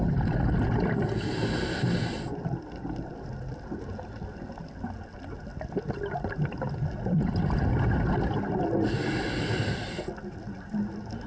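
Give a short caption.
Scuba diver breathing through a regulator underwater.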